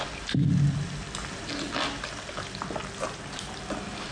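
Food being handled and eaten: a dull thump about half a second in, then scattered small wet clicks.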